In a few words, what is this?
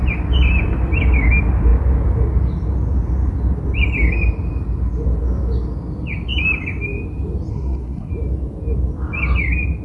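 bird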